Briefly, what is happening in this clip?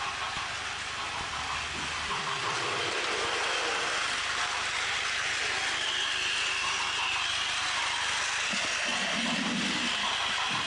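Several battery-powered Plarail toy trains running on plastic track together, a steady whirring of their small motors and wheels.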